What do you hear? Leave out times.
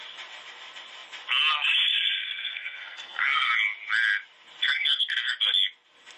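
A man's voice speaking in a thin, garbled way with no low end, the words too muddled to make out.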